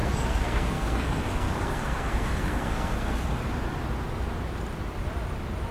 Geležinkelio stotis, Kaunas, Lithuania - City atmosphere interrupted by a car alarm
An older man was sitting alone in a parked car, apparently locked-in by his relatives. While waiting for them to return from wherever they've gone to, he occasionally set of a car alarm, probably by slight movements. Careful, the alarm sound is much louder than the surrounding atmosphere! Recorded with ZOOM H5.
Kauno apskritis, Lietuva, 13 May 2021